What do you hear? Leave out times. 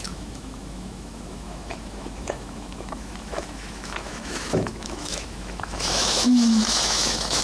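Close-up chewing and mouth clicks of a person eating shawarma and French fries.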